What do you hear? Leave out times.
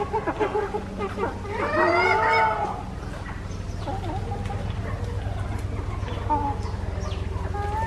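A flock of chickens clucking, with several louder drawn-out calls spread through, over a low steady hum.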